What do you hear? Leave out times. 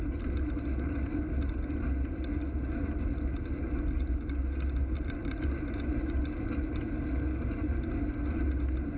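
Loud, steady rumble of riding along a road: wind on the microphone mixed with road and vehicle noise, keeping an even level with no sharp events.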